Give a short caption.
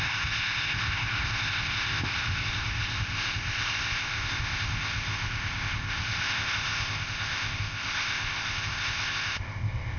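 Car driving at motorway speed: a steady low engine drone under loud rushing road and wind noise.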